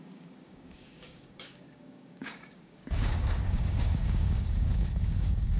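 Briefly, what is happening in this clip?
Shopping cart in a store, quiet apart from a few light clicks and clinks.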